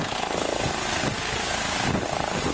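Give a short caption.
Eurocopter EC135 air-ambulance helicopter lifting off and climbing away: turbine whine and rotor chop with a steady high whistle.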